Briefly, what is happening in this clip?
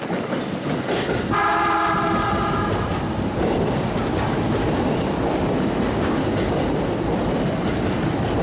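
JR East E233-2000 series electric commuter train running into a station.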